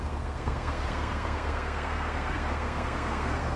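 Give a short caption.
Power soft top of a 2011 Chevrolet Camaro SS Convertible folding back.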